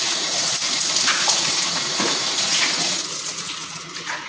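Shower water spraying steadily onto a man's body and the tiled cubicle floor, a constant hiss that grows quieter over the last second or so.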